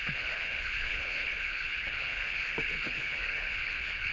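A steady, high-pitched chorus of insects, with a few faint clicks as a filleting knife cuts through a small perch's rib cage and backbone.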